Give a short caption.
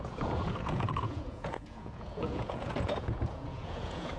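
Hands rummaging through a bin of mixed secondhand goods: items shifted and knocked about, with irregular clicks and knocks among the rustling.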